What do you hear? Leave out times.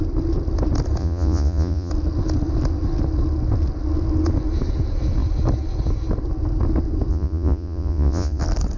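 Wind buffeting the microphone of a bike-mounted camera on a moving road bike, with steady tyre and road noise and scattered clicks and rattles from bumps in the road.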